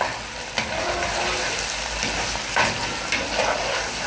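Thick tomato and pepper sauce sizzling as it fries in a pan, while a spoon stirs chunks of smoked fish and stockfish through it. A few scrapes and knocks of the spoon against the pan sound over the steady hiss, the sharpest a little before three seconds in.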